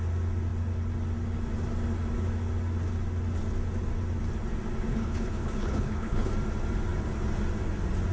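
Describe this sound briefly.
Bus engine and drivetrain running steadily on the move, heard inside the bus from the upper deck, with a constant high whine over the low engine hum.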